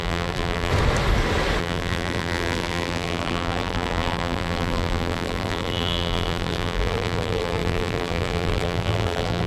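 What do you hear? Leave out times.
Street traffic.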